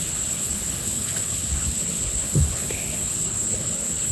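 A steady, high chorus of insects, most likely crickets, over a faint low rumble. One brief, soft low knock comes about two and a half seconds in.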